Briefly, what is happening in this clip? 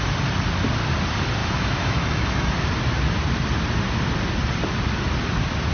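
Steady city traffic noise, a low rumble of engines and tyres from the road below the walkway.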